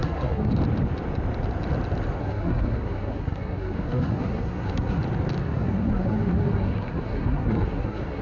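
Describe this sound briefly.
Motorcycle engine running steadily while riding, with wind noise on the helmet microphone and trucks and cars going by close alongside.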